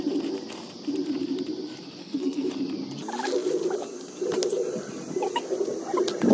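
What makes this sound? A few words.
animal call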